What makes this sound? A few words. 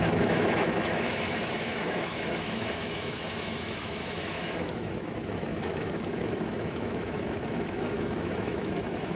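spark machine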